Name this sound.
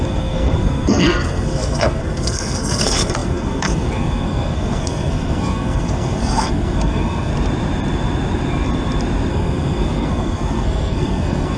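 fish handling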